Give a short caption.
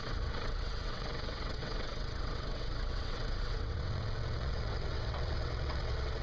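John Deere tractor's diesel engine running steadily near idle.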